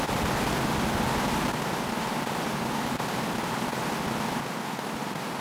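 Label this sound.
noise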